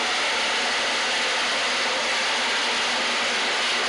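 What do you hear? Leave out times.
Cordless reciprocating saw (Sawzall) cutting through the sheet-steel wall of a 55-gallon drum, its blade grinding through the metal.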